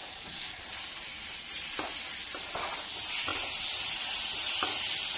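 Onions, herbs and green chillies with ginger-garlic paste and turmeric frying in oil in a pan on medium flame, sizzling steadily, with a few light clicks of a spoon stirring against the pan. The sizzle grows stronger about three seconds in.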